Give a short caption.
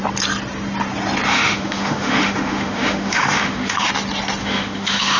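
Freezer frost being crunched between the teeth: irregular crisp, crackling bites and chewing, over a steady low hum.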